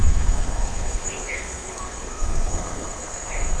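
A cricket chirping steadily in the background, a thin high rapid pulsing. A low rumble fades out over the first second.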